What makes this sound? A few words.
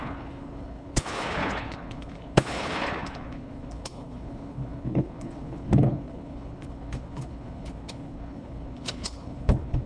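rifle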